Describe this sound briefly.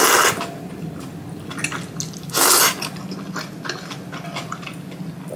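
Close-miked slurping of thick Jiro-style ramen noodles and soy-sauce broth from a spoon.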